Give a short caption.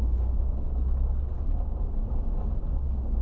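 Bus engine and road noise heard from the driver's seat while driving, a steady deep rumble.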